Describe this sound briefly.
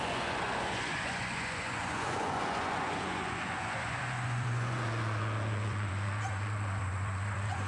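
A motor vehicle running close by: a rushing noise.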